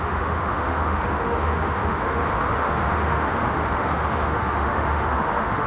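Steady outdoor background rumble with no distinct events, and a faint short bird call about three and a half seconds in.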